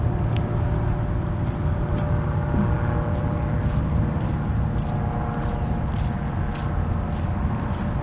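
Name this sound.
engine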